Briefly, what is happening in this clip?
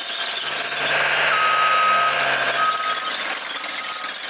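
Cat 277B compact track loader's diesel engine running as the machine drives and turns.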